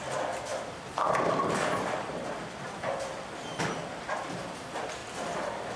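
Bowling ball rolling down the lane and crashing into the pins about a second in, then pins clattering. Knocks and pin crashes from neighbouring lanes are heard throughout.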